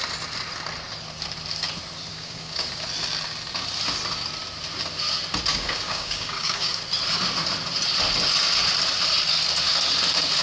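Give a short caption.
Long-reach demolition excavator's diesel engine running steadily while its jaws tear into a concrete tower.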